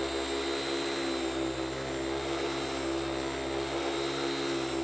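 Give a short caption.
Vacuum cleaner switching on.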